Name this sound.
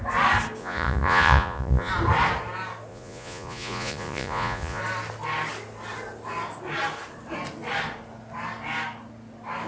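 poultry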